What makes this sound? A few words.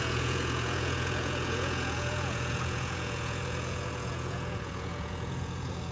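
tractor engine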